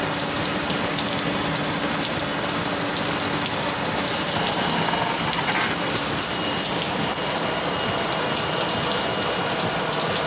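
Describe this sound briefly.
Electric hot-air charcoal lighter blowing steadily into lump charcoal, with a thin high whine, while the igniting coals crackle and pop in many small sparks.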